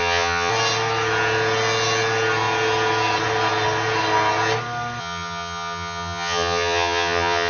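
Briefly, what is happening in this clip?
Bench buffing machine running steadily with an abrasive wheel. A metal hand plane part is pressed against the spinning wheel in spells of grinding.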